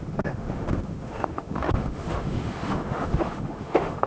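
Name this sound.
footsteps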